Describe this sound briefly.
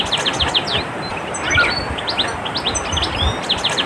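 Birds chirping.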